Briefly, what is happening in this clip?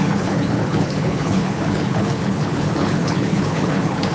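Bosch built-in dishwasher running a wash cycle: a steady low pump hum under water spraying and splashing inside the tub.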